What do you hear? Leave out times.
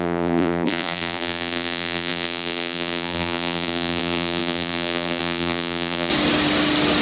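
Chicken pieces frying in hot oil in a stainless steel pot.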